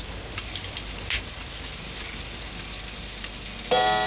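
A few light ticks and one sharp click about a second in, then, near the end, a clock's coiled wire gong struck once by its hammer, ringing on with many steady tones that slowly fade.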